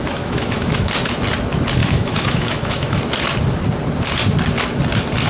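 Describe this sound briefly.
Dayan ZhanChi 3x3 speedcube being turned at speed during a timed solve. The layers make rapid, irregular clicking in quick runs, with brief pauses between runs.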